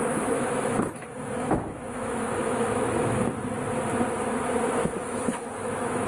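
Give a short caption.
Dense swarm of honeybees buzzing in a steady, loud hum as they crowd onto leftover beeswax and honey.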